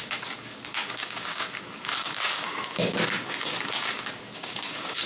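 Clear plastic sticker packaging crinkling and rustling as it is handled, in irregular bursts of crackles. One fuller rustle comes about two and a half seconds in.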